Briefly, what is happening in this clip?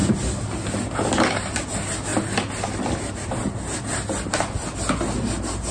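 A wipe rubbed back and forth over the pebbled leather of a handbag, a faint steady scrubbing as the leather is cleaned and conditioned, with a small knock now and then.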